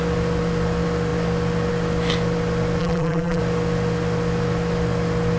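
Steady electrical hum: a few fixed tones over an even hiss, unchanging throughout.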